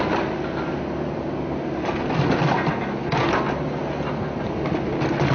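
Steady running of heavy machinery at a crane lifting site, with a sharp knock about three seconds in and a few louder swells of noise.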